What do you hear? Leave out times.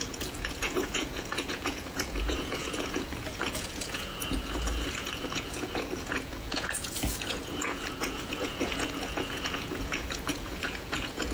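Close-miked wet chewing and slurping of pan-fried soup dumplings in chili-oil broth: many small sticky smacks and clicks of the mouth.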